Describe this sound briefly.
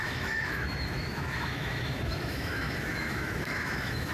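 Crows cawing again and again in the surrounding trees, over a steady low background rumble.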